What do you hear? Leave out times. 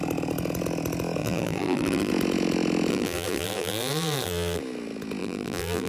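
Two-stroke chainsaw felling a dead standing tree.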